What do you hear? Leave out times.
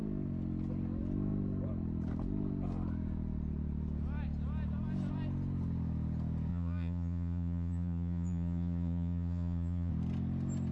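Side-by-side UTV engine running at low speed as the vehicle crawls over a rough trail, its pitch rising and falling with the throttle several times.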